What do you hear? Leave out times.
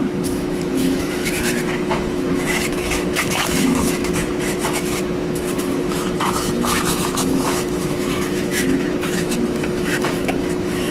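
Corrugated cardboard pieces being handled and flexed by hand: quiet, scattered scrapes, rustles and light taps, with a few sharper clicks, over a steady low hum.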